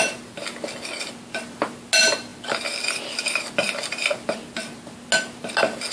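Metal spoon stirring dry chickpea flour in a glass bowl: irregular clinks and scrapes of the spoon against the glass, the loudest about two seconds in and again near the end.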